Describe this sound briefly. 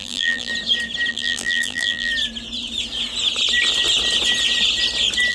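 A crowd of newly hatched chicks peeping continuously, a dense chorus of short high peeps, over a steady low hum.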